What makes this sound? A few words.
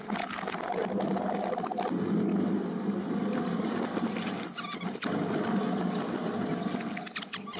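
shredder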